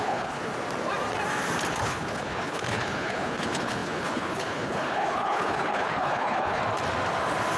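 Ice hockey arena sound: steady crowd noise with skates scraping on the ice and a few sharp clacks from sticks and puck, about two, three and seven seconds in.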